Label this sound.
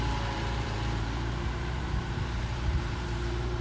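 excavator engine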